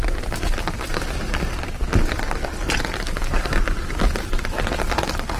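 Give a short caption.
Steady light rain pattering on an umbrella, a constant hiss dotted with many small drop hits.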